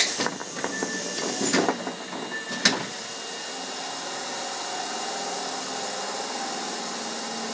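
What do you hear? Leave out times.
Subway train at departure.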